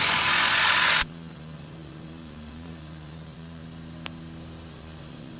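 The Piper Seneca II's twin turbocharged Continental six-cylinder engines running at low power after landing, heard inside the cabin as a steady low hum with several held tones. A hiss in the first second cuts off suddenly, and there is one faint click near the end.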